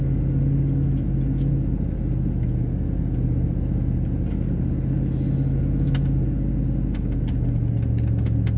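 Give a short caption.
A 4x4 vehicle's engine running steadily at low speed on a dirt trail.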